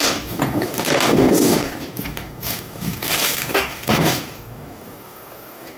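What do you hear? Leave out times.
Small clicks and scrapes of a screwdriver and gloved hands working at the screws on a jet ski's handlebar steering pole.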